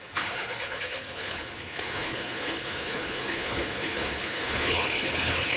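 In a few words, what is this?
truck engine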